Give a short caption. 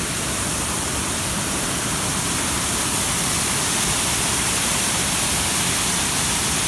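Waterfall rushing steadily: a large volume of brown river water pouring over wide, stepped rock ledges.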